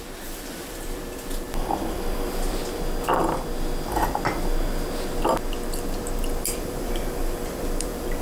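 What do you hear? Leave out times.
Glassware clinking and knocking on a kitchen counter as a clip-top glass jar, its glass lid, a stemmed glass and a wooden spoon are handled.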